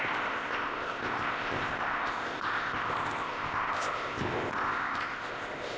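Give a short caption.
Recurve bows being shot along a shooting line.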